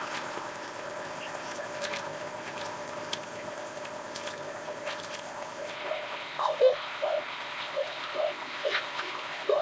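Shallow river water running steadily over stones. From about halfway, short splashes and gurgling plops of water from someone washing and wading in it, the loudest a little past the middle.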